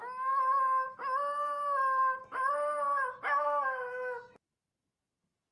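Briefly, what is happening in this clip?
Husky puppy howling: two short yelps.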